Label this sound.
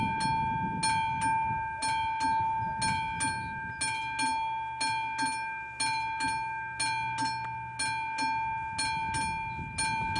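crossing bell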